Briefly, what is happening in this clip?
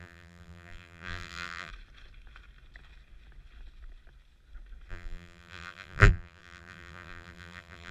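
Mountain bike riding down a snowy trail: steady rolling and drivetrain noise with low wind rumble on the helmet-mounted microphone.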